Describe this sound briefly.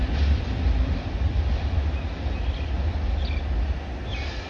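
Low rumble of a diesel locomotive pulling away and slowly fading.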